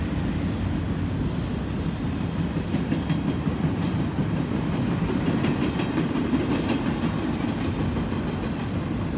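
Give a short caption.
Freight train passing.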